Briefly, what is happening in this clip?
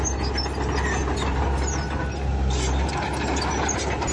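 Diesel bulldozer at work: its engine runs steadily under load.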